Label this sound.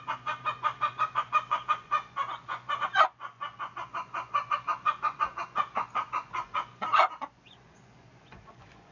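chicken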